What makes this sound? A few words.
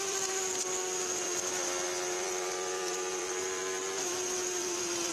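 motorcycle engine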